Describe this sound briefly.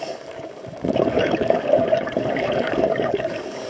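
Water sloshing and bubbling against an underwater camera.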